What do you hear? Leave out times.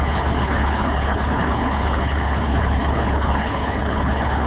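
Steady drone of a Cessna 150's four-cylinder engine and propeller in flight, heard inside the cockpit.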